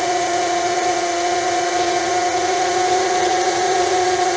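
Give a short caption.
Honda Magna V4 motorcycle engine running at a steady highway cruise, with road and wind noise.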